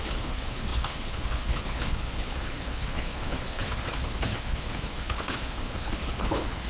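Computer keyboard typing: slow, irregular keystrokes, a few clicks a second, over a steady low background hum.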